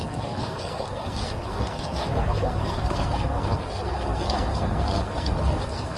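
Water trickling and splashing steadily, a fine crackle of small drips over a low rumble.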